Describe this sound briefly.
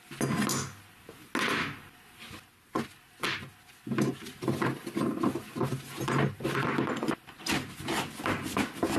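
Handling noise of a homemade strap wrench built from square metal profile pipe and a toothed rubber belt: metal parts clicking and knocking against each other and on a wooden bench.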